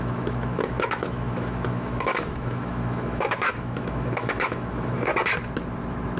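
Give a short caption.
Small screwdriver tip scraping and gouging a groove around the edge of a part in short, irregular strokes, roughing the surface so silicone has something to grip.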